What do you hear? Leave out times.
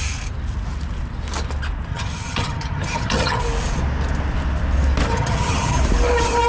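Street trial bike being ridden through a technical line: several sharp knocks as the tyres land hops and drops, over a steady low rumble.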